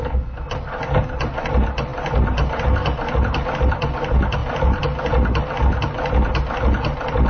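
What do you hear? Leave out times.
Seiko TE-6B industrial sewing machine stitching leather at a slow, even pace.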